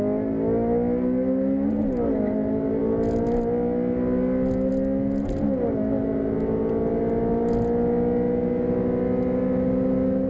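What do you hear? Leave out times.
Honda Civic Si's modified 2.0-litre four-cylinder engine, heard from inside the cabin, pulling hard with the revs climbing through the gears.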